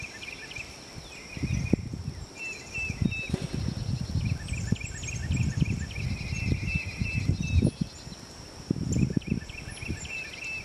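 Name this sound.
wind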